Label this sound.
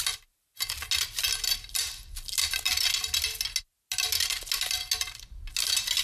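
arrows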